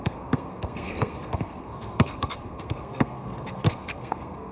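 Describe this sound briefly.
Basketball bouncing on an outdoor court.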